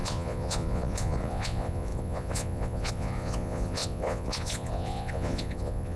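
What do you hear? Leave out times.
Close-miked chewing of a mouthful of rice and curry: irregular wet clicks and smacks of the mouth.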